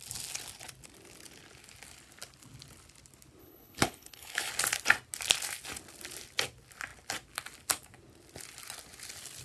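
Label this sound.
foam beads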